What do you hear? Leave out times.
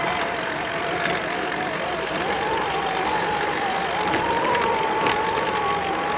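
Tadpole recumbent trike rolling along a concrete path.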